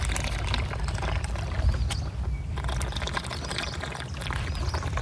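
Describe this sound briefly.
Elephant calf drinking milk from a large hand-held bottle: the milk gurgles and sloshes as it sucks, with scattered sharp clicks.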